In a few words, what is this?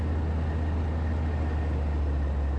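snowmobile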